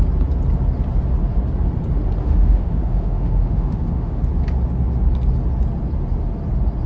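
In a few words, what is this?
car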